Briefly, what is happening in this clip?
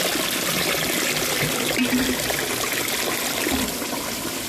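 Homemade clay toilet flushing.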